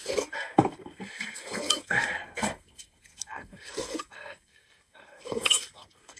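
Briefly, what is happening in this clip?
Close-miked wet chewing, lip-smacking and sucking on sauced deboned chicken feet: a quick, uneven stream of short smacks and clicks with brief pauses.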